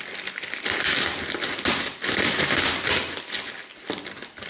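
Plastic mailer bag crinkling and rustling as a small knife slits it open along the top, in irregular crackly bursts that are busiest in the middle.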